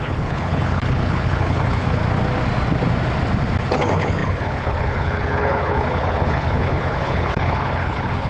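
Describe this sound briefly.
Diesel engines of a tracked excavator and a dump truck running steadily under load while earth is moved, a continuous low drone.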